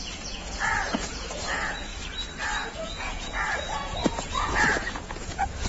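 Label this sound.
animal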